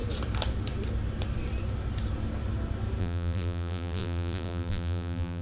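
Trading cards being handled and slid one after another through a pack: faint scattered clicks and rustles over a low steady hum.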